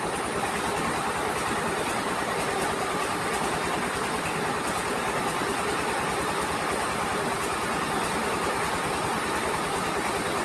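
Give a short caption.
A trailer-mounted mobile rice mill running steadily: its engine drives the huller and polisher by belt while grain is fed through, giving a continuous rattling mechanical din.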